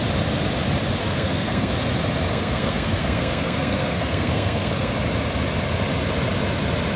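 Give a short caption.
Steady rushing roar of a waterfall: water pouring over a wide stone weir into a pool below.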